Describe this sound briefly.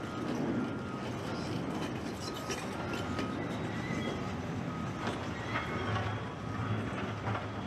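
Heavy construction machinery working on a railway track site: diesel engines running under a continuous rumble, with scattered metallic clanks. Reversing alarms beep in regular pulses through much of it.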